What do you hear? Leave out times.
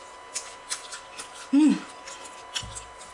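Chewing and biting into a crispy fried chicken sandwich, with small crisp crackles throughout.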